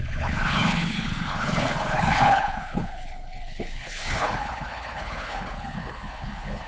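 Road and traffic noise heard from inside a moving car, swelling as motorcycles pass close by, with a couple of sharp knocks about two and a half and three and a half seconds in. From about halfway through, a steady pitched tone holds above the road noise.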